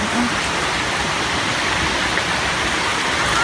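Steady rain falling, a constant even hiss.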